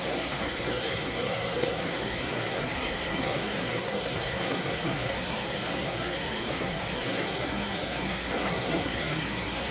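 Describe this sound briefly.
Hurricane wind and heavy rain.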